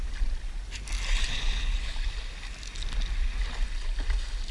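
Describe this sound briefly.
Stand-up paddleboard paddle strokes.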